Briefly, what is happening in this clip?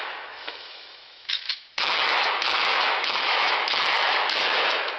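Stevens Model 620 12-gauge pump shotgun firing.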